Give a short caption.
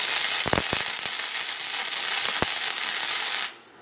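Gasless flux-cored MIG welding arc from a Qingshui MIG200i welder, crackling steadily in two runs.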